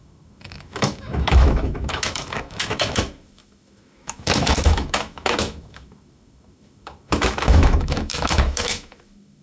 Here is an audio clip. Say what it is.
plastic window open/close
Window of my apartment being closed/open.
Recorder with Sennheiser MKH 8060 and Zoom F4.
Mono
close, open, window